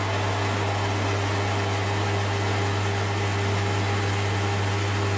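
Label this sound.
metal lathe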